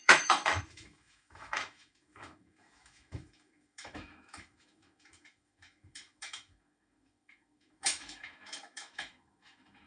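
Knocks, clicks and rattles of shelf panels being fitted into a metal-frame chest of drawers, loudest in a quick cluster at the start and again about seven and a half seconds in, with lighter taps in between.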